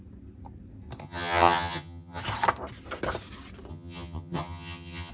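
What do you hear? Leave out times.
Old magazine paper being cut and handled: several bursts of crisp rustling and scraping.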